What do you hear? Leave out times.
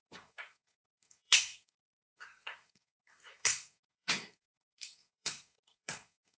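Plastic K'nex rods and connectors being snapped together by hand: a string of sharp, irregular clicks.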